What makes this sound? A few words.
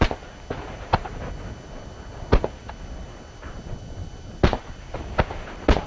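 fireworks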